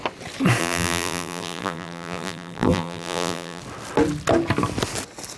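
Footsteps and rustling through dry leaves and undergrowth, with a sharp crack about two and a half seconds in and a quick run of knocks and snaps near the end as dry fallen branches are handled.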